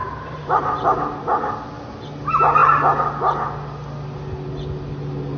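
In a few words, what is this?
dog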